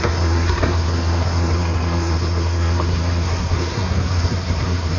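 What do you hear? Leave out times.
A steady chorus of forest insects chirring high up, over the low, steady hum of an idling engine.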